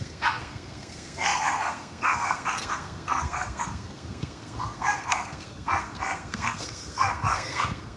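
Dogs barking repeatedly, about one to two barks a second.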